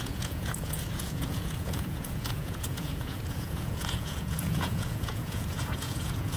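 Appaloosa mule walking under saddle on dirt: faint, irregular hoofbeats and light clicks over a steady low rumble.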